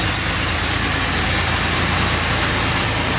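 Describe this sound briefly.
Heavy diesel truck engine running steadily.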